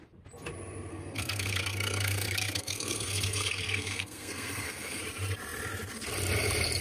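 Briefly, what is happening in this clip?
A spinning cherry log being roughed down on a wood lathe with a gouge: a steady scraping hiss of the cut over the lathe's low hum, in two long passes with a brief lull between.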